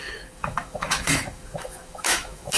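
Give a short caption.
Several sharp plastic clicks and snaps as the Honeywell Pro 3000 thermostat's faceplate is pried apart from its wall base.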